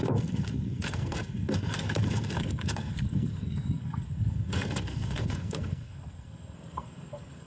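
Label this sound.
boat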